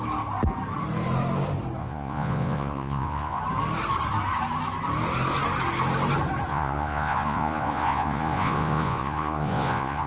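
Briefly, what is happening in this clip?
Chevrolet Silverado pickup doing donuts, its engine revving up and down while the tires squeal continuously on the pavement.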